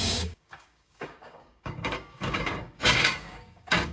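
Cordless drill running as it bores through a steel plate, cutting off under half a second in; then a series of clunks and knocks as a steel plate is handled and set down on a van's bare metal floor.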